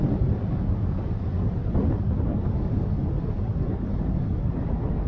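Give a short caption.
Wind rushing over the microphone of a moving motorcycle, with a steady low engine and road rumble underneath.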